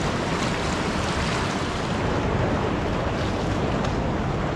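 Steady rushing of flowing river water, an even noise with a low rumble under it.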